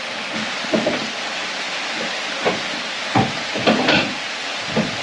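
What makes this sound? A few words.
car suspension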